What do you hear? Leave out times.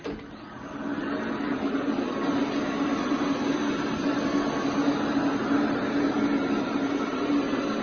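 Robot vacuum cleaner running on a rug: a steady motor-and-suction hum with a low steady tone.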